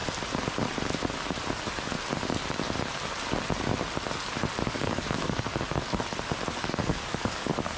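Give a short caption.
Heavy rain pouring down on tiled roofs and a muddy lane, a dense steady hiss with close drops.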